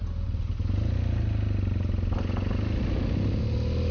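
BMW R1200GS Adventure's boxer-twin engine running steadily under way on a gravel road, with wind and road noise. Its pitch rises near the end as the bike picks up speed.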